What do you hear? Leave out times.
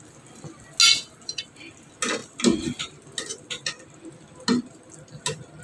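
Utensils clinking against a frying pan and a ceramic plate as cooked chicken pieces are lifted out and served.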